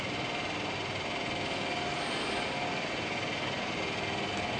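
Steady hum and noise of trains standing at the platforms of a large station train shed, with a faint held tone and no sudden events.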